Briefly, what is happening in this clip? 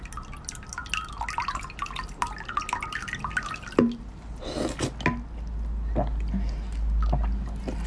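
Supercooled bottled water poured from a plastic bottle onto a spoonful of red ice, trickling and dripping into a glass cup below with a dense patter of small drips.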